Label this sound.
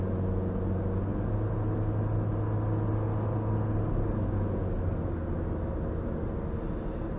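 car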